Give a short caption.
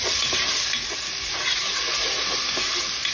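Diced onion, garlic and chili paste frying in oil with a steady sizzle, while a wooden spoon stirs it, scraping and tapping the bottom of the pan in quick, irregular clicks.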